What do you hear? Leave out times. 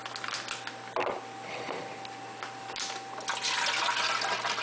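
Water being poured and splashed into a plastic specimen container as a fish is tipped in, with plastic crinkling and several sharp knocks of plastic.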